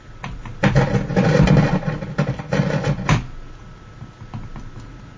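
Crackling and scratching from the 1948 Erres KY487 valve radio's speaker as the output valve is wiggled in its socket, ending in a sharp crack about three seconds in, then quieter with a faint steady tone. The crackle is the sign of a dirty valve socket making poor contact, which the restorer suspects.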